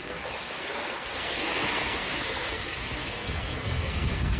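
Sea waves washing and sloshing among the concrete blocks of a breakwater, a steady hiss of water with a low surge building a little after three seconds in.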